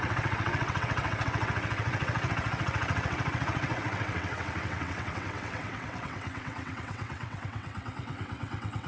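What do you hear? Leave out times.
Walk-behind power tiller's single-cylinder diesel engine running steadily under load as its rotary tines churn the soil, with a fast, even chugging.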